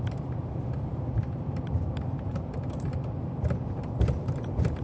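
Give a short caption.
Cummins ISL9 diesel engine of a NABI 40-SFW transit bus running, heard from on board.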